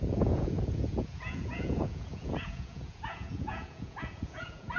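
Hunting dog barking in a rapid run of short yelping barks, about two a second, each dropping slightly in pitch. A loud rustle comes in the first second before the barking starts.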